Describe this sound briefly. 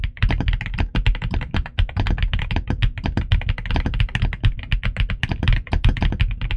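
Redragon K686 Pro SE mechanical keyboard with Outemu HiFi linear switches and dye-sub PBT OEM-profile keycaps being typed on quickly and continuously.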